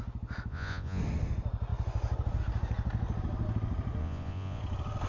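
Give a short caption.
Motorcycle engine running while riding, with a fast, even exhaust beat.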